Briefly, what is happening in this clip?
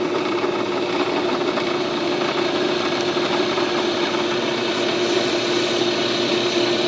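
Bench drill press motor running as a step drill bit cuts a new lug hole through a cast iron brake rotor: a steady motor hum under the grinding of the bit in the metal.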